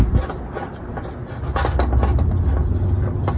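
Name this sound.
oil filter housing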